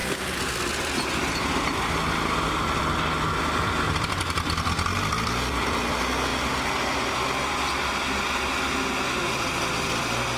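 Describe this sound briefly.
Massey Ferguson 35 tractor engine running hard and revving during wheelies.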